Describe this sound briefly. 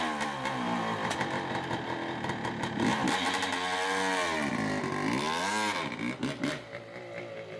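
Dirt bike engine running and revving, its pitch rising and falling over and over as the throttle is worked while the bike is ridden off.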